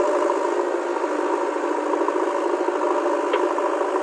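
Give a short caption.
JCB 3DX Eco backhoe loader's diesel engine running steadily under load while the backhoe digs and loads soil, with rattling and clanking from the arm and bucket.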